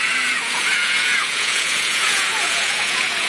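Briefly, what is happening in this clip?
Steady hiss and spatter of splash-pad fountain jets spraying water onto wet concrete, with high children's voices calling out now and then in the background.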